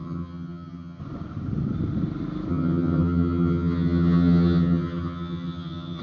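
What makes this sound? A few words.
motorcycle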